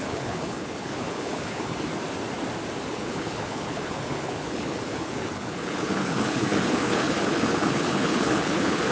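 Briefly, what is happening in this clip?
Rushing stream water, a steady noise.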